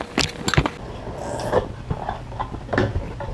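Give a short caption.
Hands opening a cardboard box.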